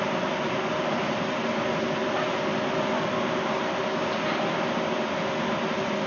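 A steady mechanical hum over a hiss, holding several even tones without change.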